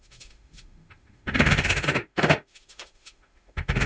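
Hardboard back panel and particleboard frame of a flat-pack kitchen cabinet being worked into place by hand: three bursts of rattling, knocking handling noise, a long one about one and a half seconds in, a short one soon after, and another near the end.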